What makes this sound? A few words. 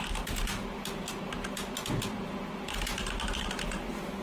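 computer keyboard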